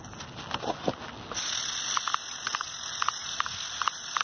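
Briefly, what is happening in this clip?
Two Lego Technic buggy motors whining at high pitch as they drive the RC snowmobile's plastic tracks, with a rapid clicking and clatter from the tracks; the whine stops and starts several times as it is throttled on and off.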